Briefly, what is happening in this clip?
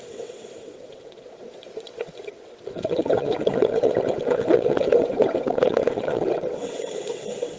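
Scuba diver breathing through a regulator, heard underwater.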